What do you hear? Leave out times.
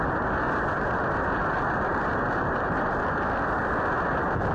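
Loud tornado winds heard through a doorbell camera's microphone.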